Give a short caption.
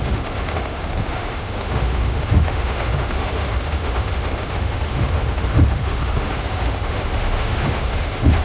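Heavy rain falling steadily on a car.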